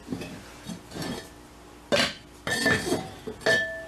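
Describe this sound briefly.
Terracotta flower pots being picked up and stacked, clay knocking on clay. A few faint knocks.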